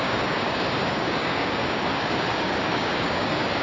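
Whitewater rapid rushing steadily, an even roar of churning river water with no letup.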